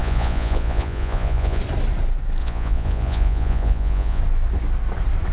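Car driving on a loose gravel road, heard from inside the cabin: a steady deep rumble of tyres and engine with scattered crackles of stones under the tyres.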